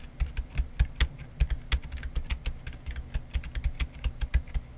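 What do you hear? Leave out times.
Continuous typing on an Akko ACR Top40 keyboard with Akko Fairy silent linear switches and Hyperfuse SA-profile double-shot ABS keycaps: a dense, unbroken stream of soft, low-pitched keystrokes.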